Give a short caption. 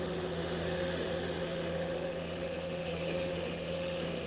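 Caterpillar Challenger 765B rubber-tracked tractor's diesel engine running steadily under heavy load while pulling a seven-furrow plough through the soil, a constant drone with no change in speed.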